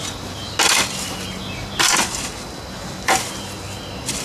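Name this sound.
broom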